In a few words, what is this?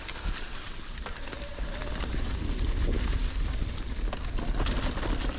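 mountain bike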